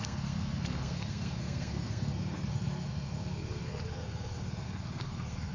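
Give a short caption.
Outdoor ambience: a steady high-pitched insect drone over a low rumble.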